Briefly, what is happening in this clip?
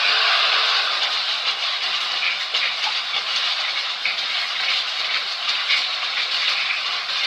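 A steady, rain-like hiss, even throughout, with no voice over it.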